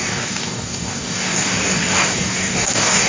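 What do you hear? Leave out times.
Small waves washing on a pebble shore with wind on the microphone, under a steady low hum.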